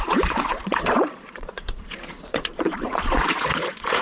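Hooked rainbow trout splashing and thrashing at the water's surface as it is reeled in, in irregular splashes.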